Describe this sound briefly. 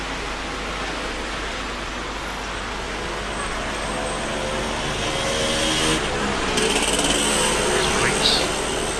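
Busy street traffic from cars and motorbikes, a steady rush of noise with indistinct voices.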